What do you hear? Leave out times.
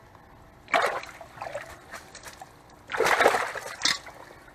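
Koi thrashing and splashing in a shallow basin of water as they are scooped with a landing net, in a few loud splashes.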